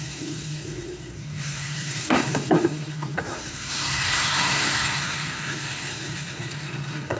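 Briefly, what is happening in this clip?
Rice-and-coconut appam batter sizzling as it hits a hot appam pan (appachatti) and is swirled around.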